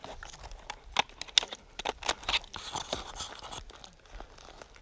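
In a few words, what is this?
airsoft gun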